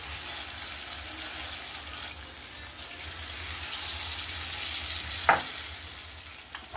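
Paneer cubes coated in cornflour-and-maida batter frying in hot oil in a kadhai: a steady sizzle and bubbling over a low hum. A single sharp knock comes about two-thirds of the way through.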